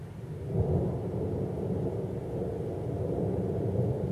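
Thunder rumbling: it swells about a second in and rolls on loudly for several seconds over the steady sound of heavy rain.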